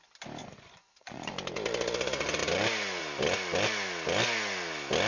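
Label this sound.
small engine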